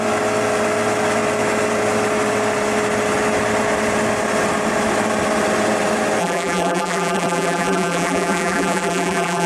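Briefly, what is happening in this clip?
Machinery running steadily with a high whine over a dense mechanical din.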